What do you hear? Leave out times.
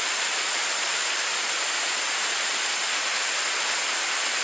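Staged-combustion liquid rocket engine prototype firing at steady state on a ground test stand, its exhaust plume making a constant, even rushing hiss with little bass and no change in level.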